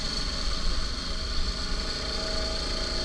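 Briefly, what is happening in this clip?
Motorcycle engine running while riding, under low wind rumble on the microphone.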